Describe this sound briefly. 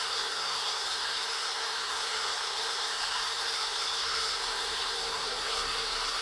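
Cordless drill running as it drills a mounting hole into the wall.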